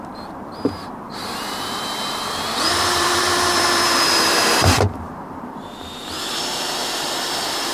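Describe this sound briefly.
Cordless drill driving deck screws into timber decking boards.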